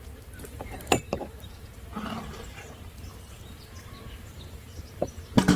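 Wooden spoon knocking against a glass jar and a cast-iron pan while thick flower jam is spooned into the jar: a few separate sharp knocks, the loudest cluster near the end with a short ring.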